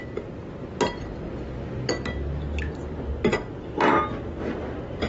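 A spoon clinking lightly against a bowl while grape molasses and water are stirred together, in about ten irregular, faint clinks with one louder, longer clink about four seconds in.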